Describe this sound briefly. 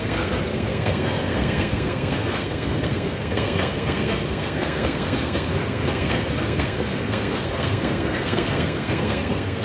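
Empty steel GDU gondola ore wagons rolling past close by, their wheels running over the track in a steady, loud rolling clatter.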